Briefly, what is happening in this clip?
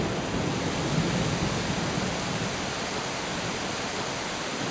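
Heavy rain shower.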